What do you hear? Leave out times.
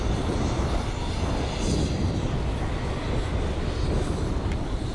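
Road traffic.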